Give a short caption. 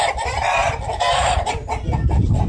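Chickens clucking, with a rooster crowing.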